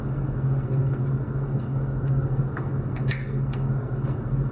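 Plastic hose clip ratcheting shut as it is squeezed by hand onto a hose: a few sharp clicks a little past halfway, over a steady low hum.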